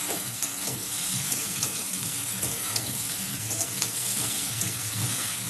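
Vegetables coated in spice paste sizzling steadily in a hot metal kadai as they are stir-fried, with a flat spatula scraping and tapping against the pan every second or so.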